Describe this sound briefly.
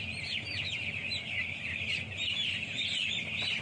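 A dense, unbroken chorus of high peeping from a large flock of week-old broiler chicks.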